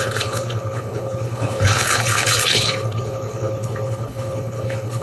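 Milk being poured slowly from a glass bowl into a glass bowl of flour: a soft liquid pouring, louder for about a second near the middle. A steady faint hum runs underneath.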